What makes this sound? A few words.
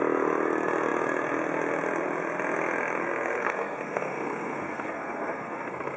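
road traffic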